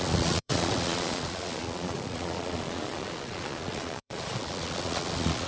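Small surf breaking and washing on a sandy beach, with wind buffeting the microphone as a steady rushing noise. The sound cuts out for an instant three times.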